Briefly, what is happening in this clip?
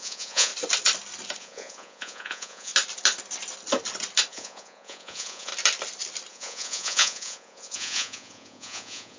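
Pizza-cutter wheel cutting through crisp puff pastry in a metal baking tray: irregular crunching of flaky crust with clicks and scrapes of the cutter against the pan.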